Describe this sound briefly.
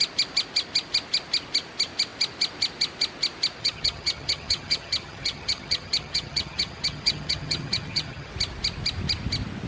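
Great spotted woodpecker nestling calling from its nest hole.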